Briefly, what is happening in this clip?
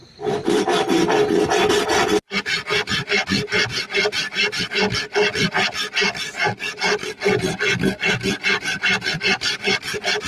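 A long knife blade drawn rapidly back and forth across a bamboo pole, cutting into it with a rasping scrape on every stroke. It stops abruptly and restarts a few times.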